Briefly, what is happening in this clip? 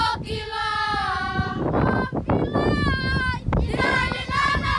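A group of children singing together, in sung phrases one after another.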